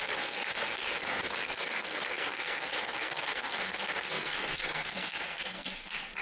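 Audience applauding, dense at first, then thinning to scattered claps and fading near the end.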